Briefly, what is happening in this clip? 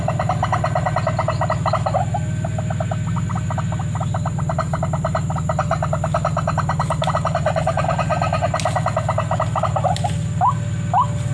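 White-breasted waterhen calling: first a fast rattling trill.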